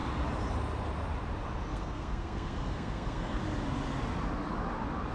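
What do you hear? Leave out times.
Road traffic: cars driving by, a steady rumble of engines and tyres.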